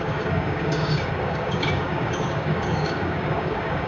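Fork and spoon clinking lightly against a plate several times while eating, over a steady low background hum.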